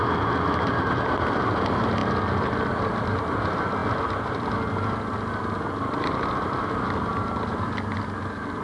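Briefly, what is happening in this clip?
ATV engine running under way off-road, its pitch rising and falling with the throttle.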